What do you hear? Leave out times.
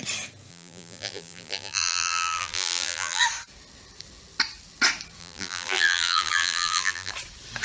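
A person's stifled, squeaky giggling in short fits, with sharp breaths and a few clicks in between.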